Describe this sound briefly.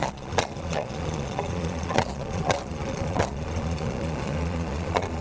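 Engine running at a steady low speed while a tow strap pulls a truck.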